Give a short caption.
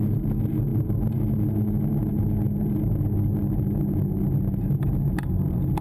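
Steady low rumble of wind and road noise on a handlebar-mounted GoPro Hero 2 as the bicycle rides along pavement, with a few brief clicks and rattles from the bike and camera mount.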